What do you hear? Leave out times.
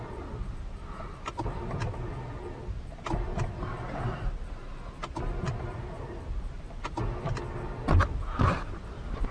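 Car key and keychain rattling in the ignition of a 2000 Nissan Maxima.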